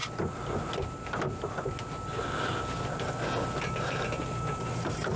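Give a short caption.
Scattered clicks, knocks and rustles of hands working in a cramped floor opening among wires, cutting out a plastic tee on a blue PEX water line, over a steady low hum.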